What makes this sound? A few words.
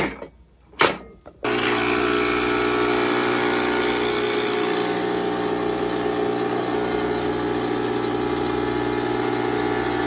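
coffee machine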